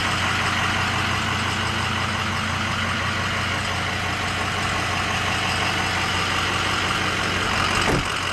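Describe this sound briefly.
Ford 6.0-litre Power Stroke V8 turbodiesel idling steadily.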